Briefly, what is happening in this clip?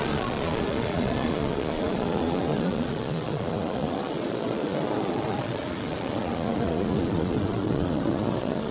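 Twin MiG-21 jet engines of the Big Wind fire-fighting vehicle running at high power, a steady loud roar as water is injected into their exhaust stream to blow out an oil-well fire.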